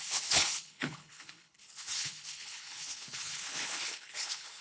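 Aluminium foil crinkling and rustling as it is folded and crumpled around a potato, with two sharper crackles about a second and a second in.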